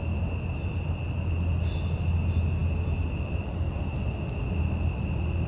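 Night insects calling: crickets giving an unbroken high trill, with a second, higher insect chirping in quick regular pulses above it, over a low steady rumble and one brief tick about one and a half seconds in.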